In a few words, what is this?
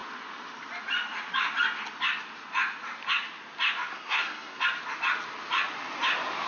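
dog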